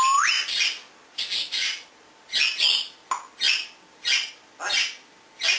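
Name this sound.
parrot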